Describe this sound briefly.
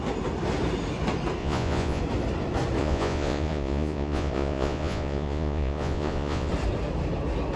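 R142A subway train pulling into the station: wheels clattering on the rails, the motors' whine falling in pitch as it slows.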